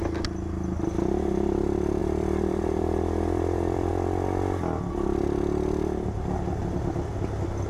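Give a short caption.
Motorstar Z200 motorcycle (a custom classic build) running under way through its exhaust pipe.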